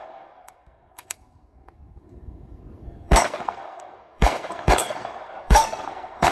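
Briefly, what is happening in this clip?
Six .22 rimfire pistol shots at steel plates.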